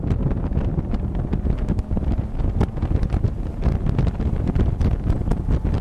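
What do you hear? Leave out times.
Mazda MX-5 race car at racing speed, heard from an onboard camera in the cockpit: a loud, rough drone of engine, road and wind noise.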